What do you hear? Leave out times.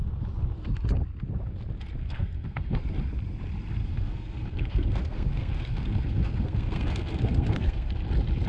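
Mountain bike ridden over a dirt track: tyres rolling on the ground and the bike rattling and clicking over bumps, under a heavy rumble of wind buffeting the microphone.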